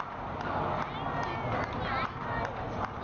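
Outdoor rehearsal ambience of a drum corps color guard: voices, with a steady run of short clicks keeping time about two and a half times a second, over a low steady hum.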